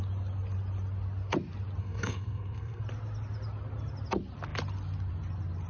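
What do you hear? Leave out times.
A 5.5 lb Kentucky pattern axe chopping into a cottonwood log.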